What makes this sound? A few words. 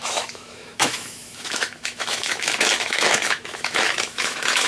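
plastic bag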